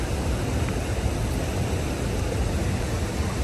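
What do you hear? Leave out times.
Steady rushing of river water flowing over rocks, an even noise with a heavy low rumble underneath that stays level throughout.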